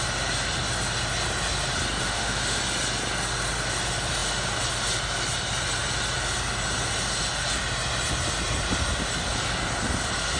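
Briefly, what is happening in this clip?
Airbus EC135 T2+ helicopter running on the ground: a loud, steady whine from its twin Turboméca Arrius 2B2 turboshaft engines over a low rotor noise.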